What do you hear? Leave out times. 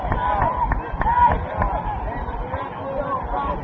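Distant voices of players and people on the sideline calling out across an open field, many overlapping short shouts.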